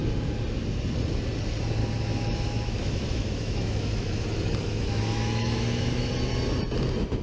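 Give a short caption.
Motorcycle riding at speed, heard from a camera on the bike: heavy wind rush over the microphone covers the engine's steady note.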